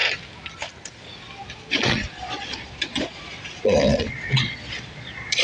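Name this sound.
bricklaying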